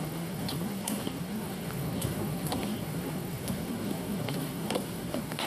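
Small screwdriver and knife blade working a screw in the plastic bottom case of a 2007 white MacBook, giving irregular light clicks and ticks of metal on the screw and case.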